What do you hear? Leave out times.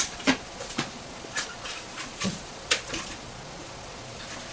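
Kittens' paws and claws tapping and scratching on cardboard boxes and a wooden floor as they play: a run of irregular light clicks and taps.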